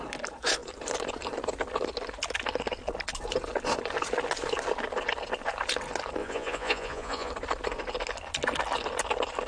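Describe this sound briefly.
Close-miked wet chewing and lip smacking of whole boiled eggs coated in a thick spicy sauce, with many small sticky clicks and squelches running without a break.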